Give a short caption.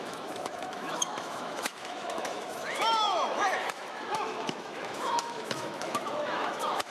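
Badminton rally on an indoor court.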